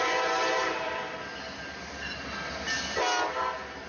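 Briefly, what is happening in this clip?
Norfolk Southern diesel freight locomotives sounding their multi-note air horns in several blasts, with the rushing, clattering noise of passing locomotives and cars between them.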